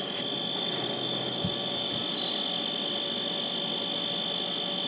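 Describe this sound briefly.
Insect chorus in a marsh: a steady high-pitched trill.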